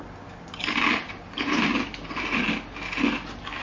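Popped potato chips (Potato Pops) being bitten into and chewed: an irregular run of crunches starting about half a second in.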